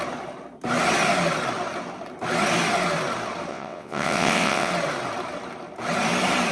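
Food processor with a dough blade pulsing shredded cheddar, flour and seasonings, running in bursts of about a second and a half with short breaks between. In each burst the motor pitch rises and then falls.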